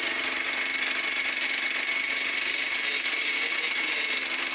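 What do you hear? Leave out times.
Passenger motorboat's engine running steadily under way, with an even, unchanging drone.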